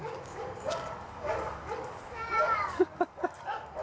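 A dog giving a run of short yips, then a falling whine about halfway through.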